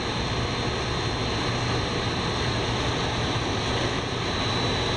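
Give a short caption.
Fried-snack extruder production line running: a steady, dense machine drone with a low hum and a thin high whine throughout.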